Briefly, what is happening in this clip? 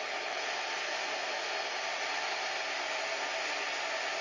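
Small benchtop metal lathe running steadily, its motor and spindle whirring evenly as it takes a turning cut on a brass workpiece.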